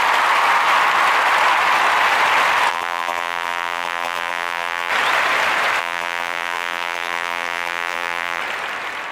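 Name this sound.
applause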